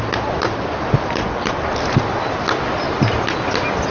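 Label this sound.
knocking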